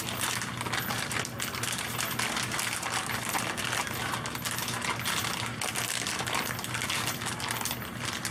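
Plastic zip-top bag crinkling and crackling in irregular small clicks as hands squeeze and knead a whole raw chicken in marinade inside it, mixing the marinade around.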